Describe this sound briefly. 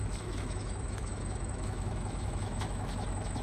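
Robin PR200 mini tiller's 2 hp engine running steadily with the machine standing still.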